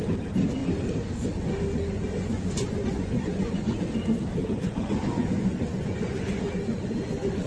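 Military ATVs and light off-road vehicles driving past in a column, a steady drone of engines and tyres with a low hum running through it.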